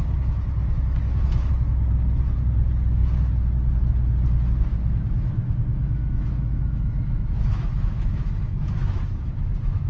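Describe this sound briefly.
Diesel engine of a Mitsubishi Fuso KC-MP747 city bus, heard from inside the cabin while the bus is under way.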